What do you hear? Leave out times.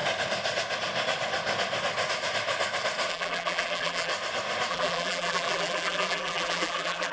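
Steam locomotive chime whistle on the narrow-gauge Rio Grande Mikados, blown in three blasts with the last the longest, sounding for a grade crossing. After the whistle stops, the two Mikados' exhaust goes on steadily as they work hard up the grade.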